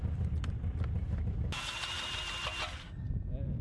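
Snowmobile riding over the ice with a heavy low rumble. About halfway through it gives way abruptly to an ice auger boring into the ice, with a steady high whine.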